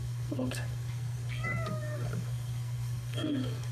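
Three short pitched vocal calls over a steady low hum: one about half a second in, a longer gliding one in the middle, and one near the end.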